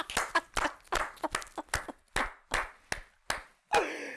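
A man clapping his hands repeatedly while laughing, with sharp, irregular claps about three a second and a breathy laugh near the end.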